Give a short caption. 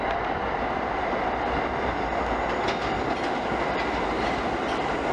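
New York City subway train approaching round a curve and running past the station platform: a steady rumble and rattle of wheels on rail, with a thin steady squeal over it.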